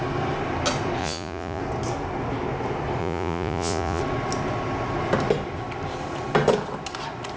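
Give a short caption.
Metal tongs clicking against a frying pan as food is tossed and mixed in it: a handful of separate clinks over a steady background noise.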